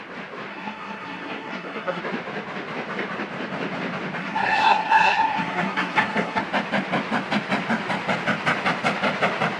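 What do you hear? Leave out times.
GWR 4-6-0 steam locomotive working a passenger train past.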